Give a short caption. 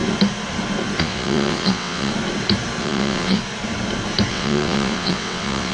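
A surface grinder running, its wheel spinning with a steady hum while it is lowered by hand toward the part on the magnetic chuck to touch off.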